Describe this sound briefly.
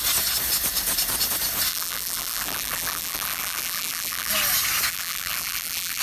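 Engine-wash spray gun with a yellow canister hissing steadily as it sprays cleaning liquid over a diesel engine.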